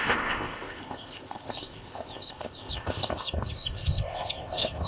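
A brood of young chicks peeping in many short, high, falling notes that grow busier, with a mother hen clucking among them. A short burst of noise comes right at the start.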